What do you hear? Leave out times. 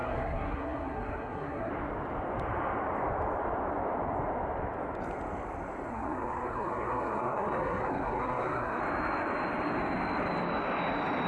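Jet engines of twin-engine wide-body airliners on landing approach, a steady loud roar.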